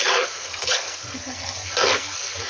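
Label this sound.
ladle on wok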